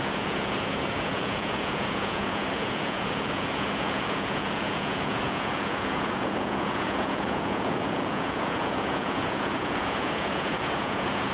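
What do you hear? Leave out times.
Steady loud rush of water spray and wind from a barefoot water skier planing at speed behind a towboat, with the boat's engine droning as a steady low hum underneath.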